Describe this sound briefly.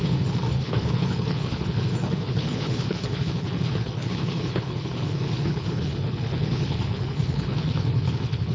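Alpine slide sled running fast down its trough-shaped chute: a loud, steady low rumble from the sled on the track.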